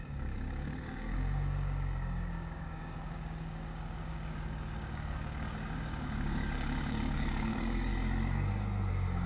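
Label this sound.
truck engine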